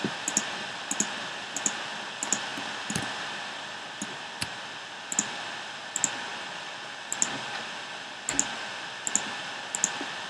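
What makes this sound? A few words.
computer mouse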